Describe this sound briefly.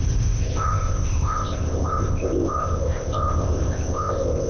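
A flock of flamingos calling in many overlapping low, wavering voices.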